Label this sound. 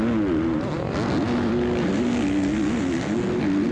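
dirt bike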